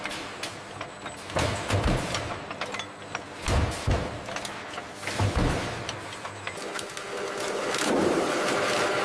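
Wine bottling-line corking machine running: sharp mechanical clunks, several in pairs, over a steady machine hum, then a swelling hiss near the end.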